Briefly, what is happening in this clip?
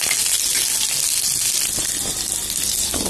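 Fresh drumstick (moringa) leaves sizzling and crackling in hot oil with a mustard-seed, cumin, chana dal and curry-leaf tempering, frying down until dry and crisp.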